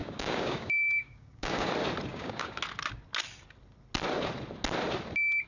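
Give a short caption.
Strings of rapid gunshots ringing out across an outdoor range.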